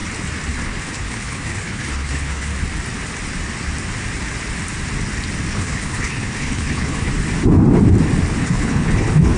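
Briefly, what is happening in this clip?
Steady rain falling and pattering on surfaces during a thunderstorm.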